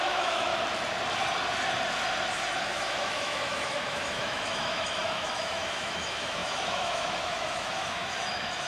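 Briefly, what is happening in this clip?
Football stadium crowd heard through a TV match broadcast.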